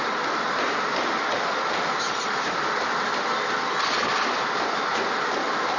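Horse walking treadmill running steadily: the belt and motor noise with the horse's steps falling on the moving rubber belt, and a brief louder noise about four seconds in.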